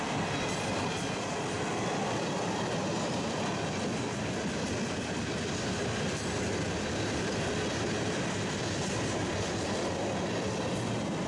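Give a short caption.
Freight train rolling past at close range: a steady, loud noise of steel wheels on rail, with a faint metallic ringing and occasional clicks from wheels passing over rail joints.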